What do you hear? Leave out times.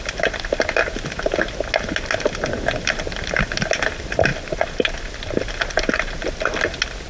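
Underwater crackling: a steady, irregular patter of sharp clicks picked up by a submerged camera, with a few louder snaps.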